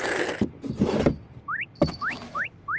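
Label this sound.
coffee grinder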